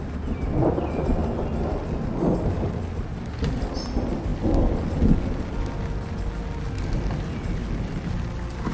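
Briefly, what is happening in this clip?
Rain falling with rolling thunder.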